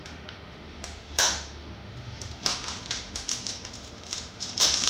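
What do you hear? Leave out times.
Clear plastic shrink-wrap being picked at and peeled off a small cardboard cosmetics box, crackling and crinkling. A few sharp crackles come first.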